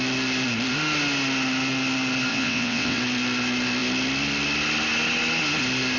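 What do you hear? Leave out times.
Pit bike's small single-cylinder engine running hard on track, its pitch climbing under throttle and dropping sharply at each gear change, several times over, with a steady high whine over it.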